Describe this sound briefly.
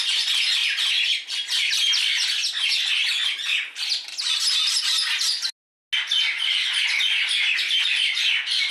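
Dense, continuous chatter of many small birds chirping and calling over one another.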